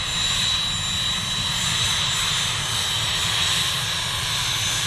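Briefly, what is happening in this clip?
Learjet 35A's twin Garrett TFE731 turbofans running at taxi power, a steady high whine over a jet rumble.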